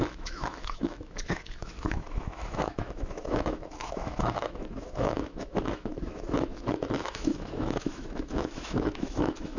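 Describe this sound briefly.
Freezer frost being chewed close to a clip-on microphone: continuous rapid crunching of packed ice crystals between the teeth.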